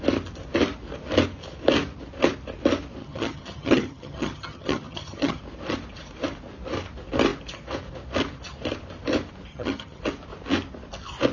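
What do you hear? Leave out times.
Crushed ice being chewed.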